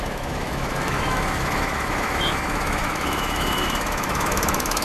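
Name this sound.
motorcycle engine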